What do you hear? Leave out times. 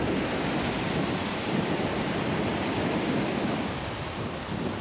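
Small surf waves breaking and washing up a sand beach, with wind buffeting the microphone.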